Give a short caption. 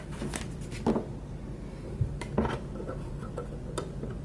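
Light clicks, taps and scrapes of a compact disc being handled: slid out of its cardboard case and pressed onto the spindle of a wall-mounted CD player. The clicks come singly and irregularly, about a dozen in all.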